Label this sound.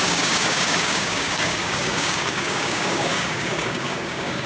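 ocean waves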